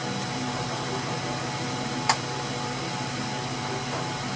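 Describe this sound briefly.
Ender 3 Pro 3D printer with an SKR Mini E3 v1.2 board running quietly: a steady low hum and whir of its fans and stepper motors, its TMC2209 stepper drivers no longer making a weird noise now that a jumper on the board has been moved.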